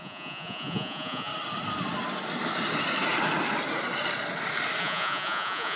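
Ride-on toy car fitted with twin Turnigy 540 brushless motors on 3-cell LiPo packs, driving past: a high electric-motor whine that slides in pitch with the speed, over the rushing roll of its plastic tyres on asphalt. It grows louder as the car comes close about three seconds in and fades near the end.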